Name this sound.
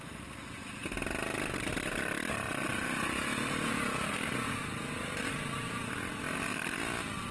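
motorcycle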